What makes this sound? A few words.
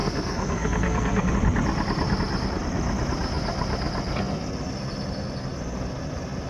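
tractor engine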